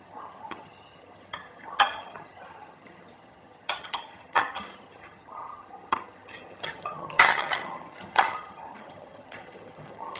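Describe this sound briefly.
Kitchen clatter: a scattered run of sharp clinks and knocks as baking pans and utensils are handled on the bench, with quiet talk now and then.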